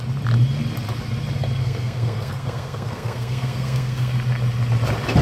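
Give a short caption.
Toyota FJ Cruiser's V6 engine running at low revs as it crawls over rock ledges, with a few sharp knocks of tyres on rock.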